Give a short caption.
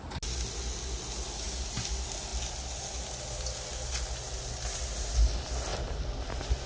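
Picaña steaks sizzling on a grill over wood embers: a steady hiss with faint scattered crackles over a low rumble.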